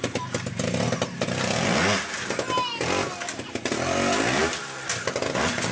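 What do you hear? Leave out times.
Trials motorcycle engine revving in repeated short blips, its pitch rising and falling, mixed with sharp clattering knocks as the bike hops onto and off obstacles. A voice can be heard in the mix.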